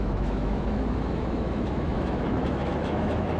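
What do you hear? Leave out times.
Fendt Favorit 818 tractor running under load while the Strautmann Aperion loader wagon's scraper floor and dosing rollers push out chopped grass.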